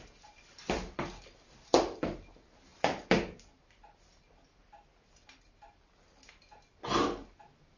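A man making several short, breathy snorting sounds, a horse imitation, spaced irregularly. A quiet stretch follows, then one longer snort a little after six and a half seconds in.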